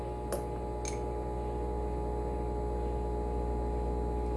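Steady electrical hum of a microwave oven running, with two faint light clicks about half a second and a second in.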